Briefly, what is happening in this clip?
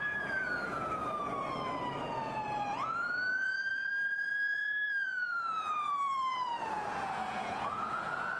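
Fire engine sirens on an emergency response.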